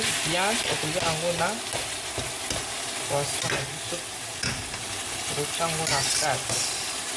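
A spoon stirring chopped okra, onion and tomato in a pot, scraping and knocking against the pot at irregular moments, while the vegetables sizzle in the oil.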